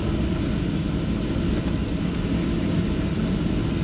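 Steady low rumble of cabin noise inside a Boeing 737-800 rolling slowly after landing: its CFM56 jet engines running at low power, with the wheels rumbling on the runway.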